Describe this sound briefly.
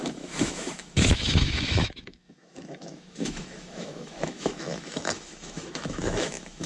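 Hands stripping the fabric cover off a Recaro seat headrest's foam: irregular rustling and crinkling with scattered knocks and clicks.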